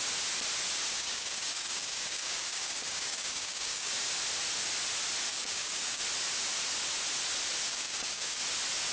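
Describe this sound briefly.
Loud, steady hiss like static or white noise, bright and unchanging throughout.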